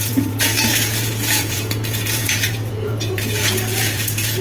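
Thin dry grass sticks clicking and tapping against the inside of a stainless steel pot as they are laid crosswise into a lattice at its bottom, with scattered light taps throughout over a steady low hum.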